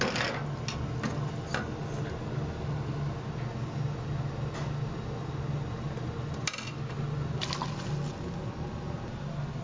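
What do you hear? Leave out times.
Tteokbokki sauce pouring and splashing into a frying pan and bubbling, with a few sharp clinks of metal utensils, over a steady low hum.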